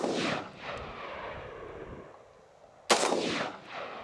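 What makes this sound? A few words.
rifle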